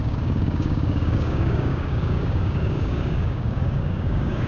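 Motorcycle running at low speed through heavy road traffic: a steady low rumble of engines and road noise with no sudden events.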